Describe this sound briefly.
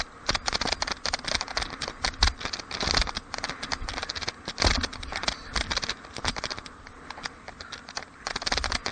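Mountain bike rolling over dirt jump trails.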